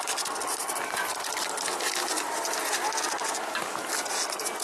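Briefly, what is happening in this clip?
Gloved hand patting and smoothing wet concrete: a faint, busy run of small scrapes and clicks.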